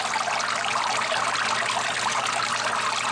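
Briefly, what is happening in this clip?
Water trickling and splashing steadily down from a DIY evaporative cooler's pump-fed pad into its plastic water tote, over the box fan's steady running.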